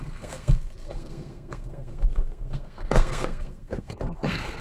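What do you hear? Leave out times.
Foil trading-card packs crinkling and rustling as they are pulled from the hobby box and stacked.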